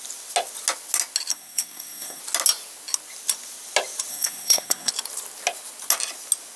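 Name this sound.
spanner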